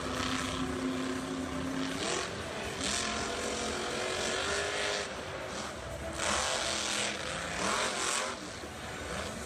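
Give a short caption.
Black Pearl monster truck's supercharged V8 engine revving hard again and again, its pitch climbing and dropping.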